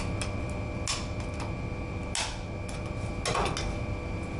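A few sharp clicks and knocks of hand tools being handled on a wooden worktop while filler is dug out of screw heads. The loudest knock is about halfway through, and a short cluster of knocks follows a second later.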